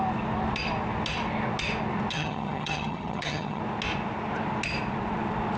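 Forcible entry on a door: a pry bar set at the lock is struck with metal on metal, about two sharp strikes a second, eight in all, stopping about four and a half seconds in. A short rougher noise follows near the end, over a steady low hum.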